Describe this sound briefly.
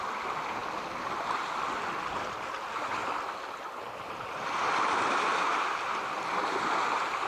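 A rushing noise that swells and ebbs several times, like surf or wind, with no clear pitch.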